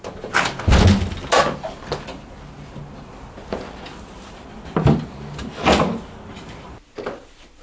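Clunks and knocks of a glass-panelled front door being unlatched and pulled open, the loudest a second or two in, with two more clunks a few seconds later.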